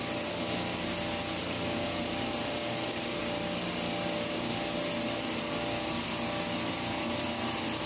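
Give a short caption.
Refrigeration rack compressors running: a steady, even machine drone with a constant hum.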